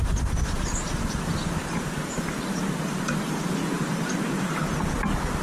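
Wind rumbling on the microphone, dying away about one and a half seconds in and returning near the end, with faint scattered high bird chirps and a few short clicks at a garden feeder.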